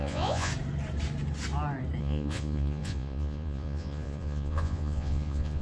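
Brief high-pitched vocal sounds from a young child over a steady low rumble, with a few light clicks.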